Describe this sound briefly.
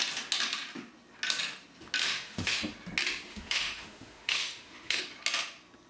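Hard plastic marble-run pieces clacking against each other as the toy is handled and put together.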